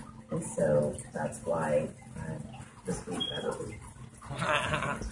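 A pet's quiet vocal sounds: several short pitched calls, with pauses between them.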